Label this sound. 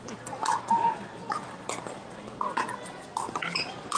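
pickleball paddle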